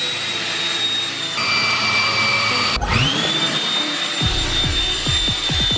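Electric ducted fan (62 mm, 11 blades) running at high speed in a 3D-printed blower housing: a steady high whine over rushing air. It cuts off abruptly about halfway through, then spins up again with a quickly rising whine that settles to a steady pitch.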